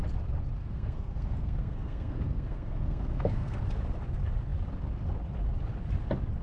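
Wind buffeting the microphone, a loud, steady low rumble, with a few faint knocks about halfway through and again near the end.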